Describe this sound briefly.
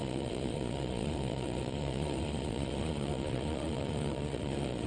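Cessna 175's piston engine and propeller running at a steady cruise power in flight, a constant even drone heard from inside the cockpit.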